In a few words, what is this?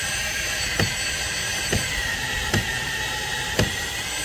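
cordless drill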